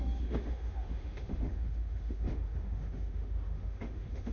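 Moving passenger coach of a train: the wheels clack irregularly over rail joints and points, about eight sharp clacks, over a steady low rumble.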